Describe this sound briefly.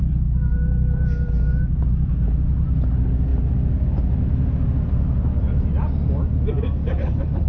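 Jeep Cherokee XJ engine running steadily at low revs as the Jeep crawls over rocks and mud.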